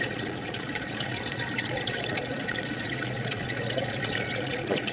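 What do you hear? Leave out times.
Steady bubbling and trickling of aquarium water from the air bubbler.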